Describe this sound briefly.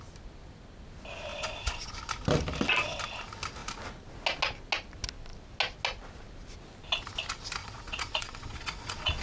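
Scattered sharp clicks and knocks, a few of them loud, among short stretches of hiss.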